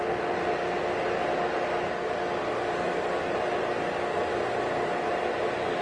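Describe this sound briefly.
A shop vacuum used as dust collection running steadily, with a Ridgid EB4424 oscillating edge belt/spindle sander running alongside: a loud, even whir with a faint steady hum in it.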